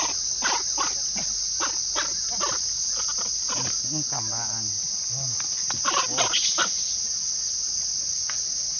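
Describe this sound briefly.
Steady high-pitched drone of insects.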